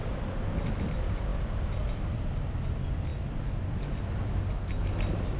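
Steady rumble of wheels and wind on the microphone while riding fast along a paved cycle path, with a few light clicks near the end.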